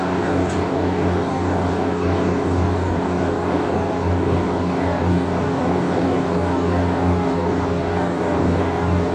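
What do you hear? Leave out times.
Diesel-hauled passenger train heard from an open carriage window.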